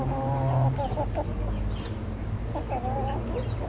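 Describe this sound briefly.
Backyard chickens clucking as they forage.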